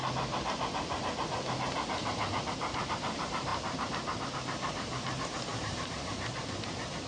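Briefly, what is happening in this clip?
Model steam locomotive and a train of tank wagons running along garden railway track, with a fast, even beat.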